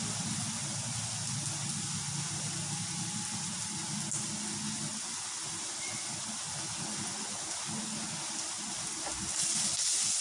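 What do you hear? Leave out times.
Minced garlic and ginger sizzling in hot oil in a stainless steel wok, with a wooden spatula stirring and scraping against the pan in scattered clicks.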